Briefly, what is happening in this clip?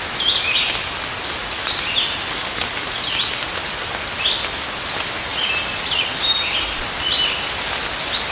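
Steady rain falling on leaves, with birds singing throughout in frequent short, high chirps and phrases.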